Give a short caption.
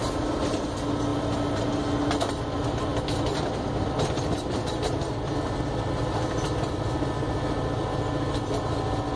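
Miniature park train running steadily: an engine hum with several held tones under rumbling wheels, and scattered clicks as the wheels pass over the rail joints, heard from an open passenger car.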